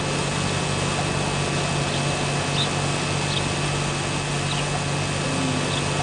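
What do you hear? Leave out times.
Steady hiss with a low hum underneath, the noise of an old video tape recording, and a few faint, short high chirps of distant birds scattered through it.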